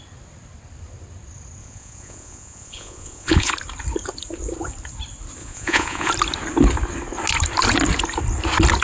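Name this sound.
fish splashing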